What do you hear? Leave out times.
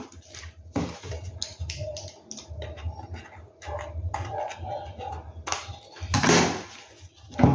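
Scissors snipping velvet fabric trimmed around a cardboard disc, among irregular handling noises: rustles, light taps and a few louder scrapes of the craft pieces on the table.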